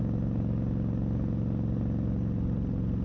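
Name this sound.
motorcycle engine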